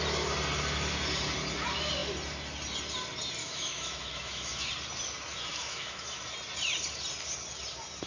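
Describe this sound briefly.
Outdoor sound of a motor vehicle passing on the road.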